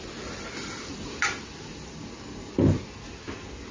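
Batter-coated paan (betel) leaf deep-frying in hot oil, a steady sizzling hiss. A sharp click about one and a half seconds in and a louder knock near three seconds.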